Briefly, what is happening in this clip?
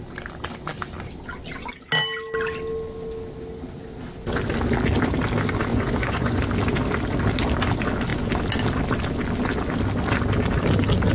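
Kitchen tap water running into a stainless steel sink while vegetables are rinsed in a strainer, in long rushing stretches.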